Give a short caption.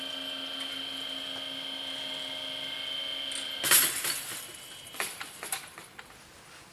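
Electric drive motors of level-crossing barriers whining steadily as the booms lower.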